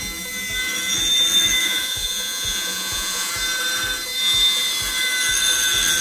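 Compressed-air VSpin deburring spindle running at speed, its cutter deburring the edge of a cast metal part: a steady high whine of several held tones that swells and eases as the tool follows the contour.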